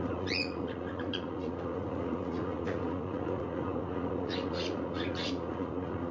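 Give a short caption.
Cockatiels calling: short chirps and squawks, some rising in pitch, come in scattered bursts over a steady low background hum.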